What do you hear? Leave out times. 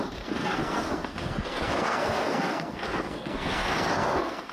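Edges carving across snow in repeated turns down a ski slope.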